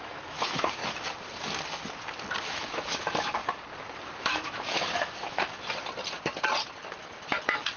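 Split firewood and thin wooden boards being handled and set down: scattered dry wooden clacks and knocks with rustling, over a steady hiss of rain.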